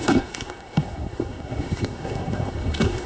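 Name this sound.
car chime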